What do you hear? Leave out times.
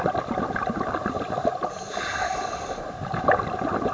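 Scuba diver breathing through a regulator, heard underwater: a short hiss on each inhale.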